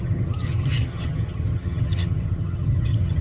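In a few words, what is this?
file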